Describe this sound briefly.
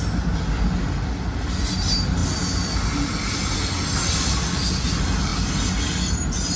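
Freight train of autorack cars rolling past: a steady low rumble of wheels on rail.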